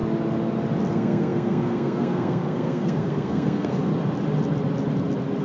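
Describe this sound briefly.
Porsche Cayman S's flat-six engine heard from inside the cabin at track speed, over wind and tyre noise. The engine note sinks slowly as the revs come down in fourth gear.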